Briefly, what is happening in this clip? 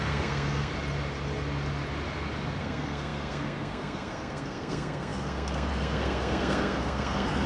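Road traffic noise.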